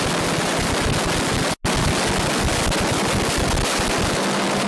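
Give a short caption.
RAF 2000 gyroplane's engine throttled back.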